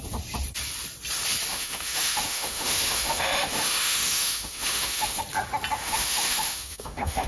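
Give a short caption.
Hens clucking, with the scratchy rustle of a rake and pitchfork dragged through dry grass and straw.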